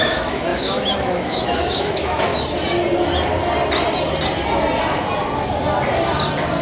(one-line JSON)
{"title": "Chigorodó, Chigorodó, Antioquia, Colombia - Colegio Laura Montoya en jornada escolar", "date": "2014-12-06 10:25:00", "description": "Students having break between classes in the Laura Montoya School.\nRecorder: Zoom H2n XY technique", "latitude": "7.66", "longitude": "-76.67", "altitude": "35", "timezone": "America/Bogota"}